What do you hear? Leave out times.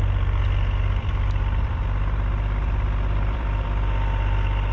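A 25-horsepower Kubota compact tractor's diesel engine running steadily under load, driving a 72-inch Agrotrend three-point-hitch snow blower that throws snow. The steady rush of the blower sits over the engine's low note.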